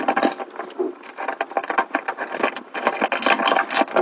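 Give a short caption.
Thin steel transformer core laminations clinking and scraping as they are slid one by one into the wound coil of a small transformer being rebuilt: a long run of quick, light, irregular metallic clicks.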